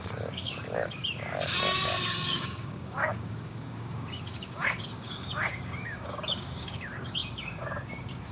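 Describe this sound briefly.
Farmland ambience: frogs croaking, a robin and other birds singing in short chirps and trills, and sheep bleating now and then.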